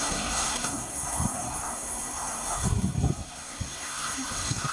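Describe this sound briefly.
Train running slowly: a steady rumble and hiss.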